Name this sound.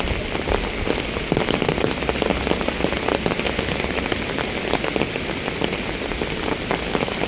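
rain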